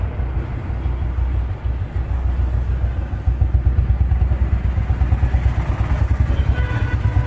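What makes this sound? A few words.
vehicle engine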